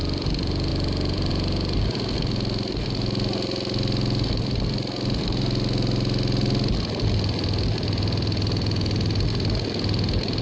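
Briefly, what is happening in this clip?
Six 18-inch Sundown Audio ZV4 subwoofers playing deep bass at a very high level, heard from inside the car cabin. The system peaks at around 23 Hz.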